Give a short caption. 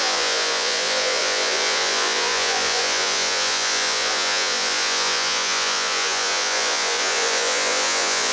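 Several three-rail O-gauge model trains running around their track loops: a steady, even rush of wheels and motors with a faint hum through it.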